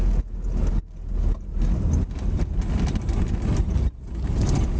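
Low, gusty rumble of wind on the microphone with tyre and road noise from an electric Porsche 914 conversion driving slowly, the sound dropping out briefly several times.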